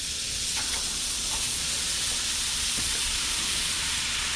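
Baking soda fizzing in a bowl of vinegar and Diet Coke with a Mento dropped in: a steady hiss of carbon dioxide bubbles that builds over the first couple of seconds and then holds, with a few faint ticks about a second in.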